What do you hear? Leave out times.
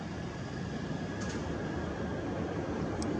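Distant rumble of a Boeing 787-9 airliner's jet engines as it rolls out along the runway just after touchdown.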